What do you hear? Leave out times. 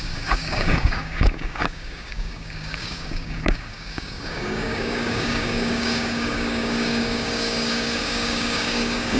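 A jet ski's engine running at speed over choppy water, its pitch stepping up and down as the throttle changes, with the hull knocking and slapping on the chop. Three loud rushing bursts of spray and wind break through.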